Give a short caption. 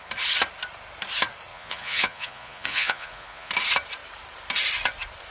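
Chicken hearts sizzling and frying in a skillet, with a metal spatula scraping and tapping against the pan.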